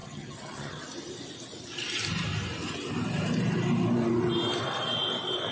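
A motor vehicle engine running nearby, swelling and fading. A high, steady tone sounds for about two seconds near the end.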